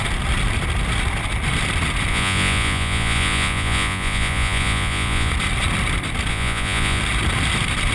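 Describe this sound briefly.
Steady rushing noise of a land sailer moving across a dry lake bed: wind buffeting the camera's microphone over the running sound of the craft.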